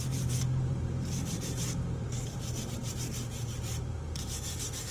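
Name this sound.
wire brush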